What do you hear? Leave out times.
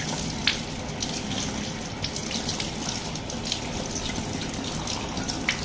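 Handheld shower sprayer running water over wet hair and splashing into a salon shampoo basin, a steady hiss, while gloved fingers work through the hair.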